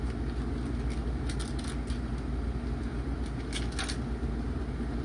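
Small plastic toy-playset pieces handled, clicking and rattling, with a few sharp clicks about one and a half seconds in and again around four seconds in, over a steady low hum.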